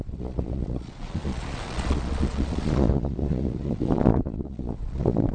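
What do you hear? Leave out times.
Strong wind buffeting the microphone in irregular gusts, over the sound of a freight train's cars rolling past on the track.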